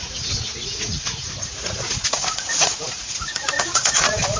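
Small hammer tapping on a bamboo frame: a few scattered light taps, then a quick run of about six sharp strikes near the end.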